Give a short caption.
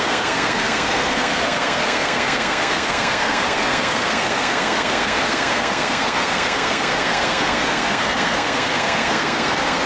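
Rushing water of a small forest river tumbling over rocky rapids, a steady hiss.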